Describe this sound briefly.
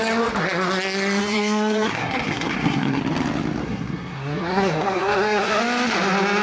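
Rally cars at full stage pace: engines revving hard, the note climbing through each gear and dropping back at the shifts and under braking.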